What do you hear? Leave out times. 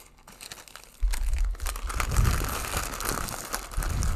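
Foil Funyuns snack bag crinkling as it is tipped and shaken into the mouth, mixed with crunching of the snack being eaten.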